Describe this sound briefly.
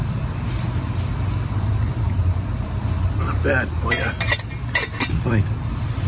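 A steady low rumble throughout.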